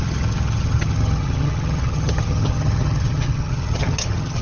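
A boat's engine running steadily at an even speed, with a few short clicks and taps scattered over it.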